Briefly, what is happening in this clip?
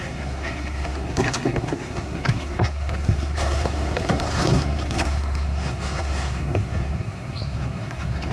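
Kittens play-fighting on weathered wooden planks: irregular light taps, scuffs and scrabbles of paws and claws on the boards and on each other.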